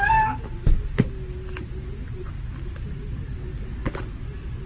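A few soft clicks and taps from paperback manga volumes being handled and their pages flipped. The last of a rooster's crow ends about half a second in.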